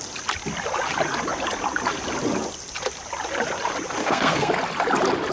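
Water splashing and gurgling in irregular splashes, like water lapping around a small boat.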